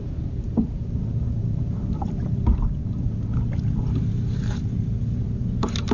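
A motorboat's engine drones steadily across the water, growing slowly louder. There are a few light clicks, and a short rattle of sharp sounds about five and a half seconds in as a striped bass is swung up out of the water.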